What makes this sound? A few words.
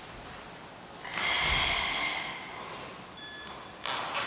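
breathing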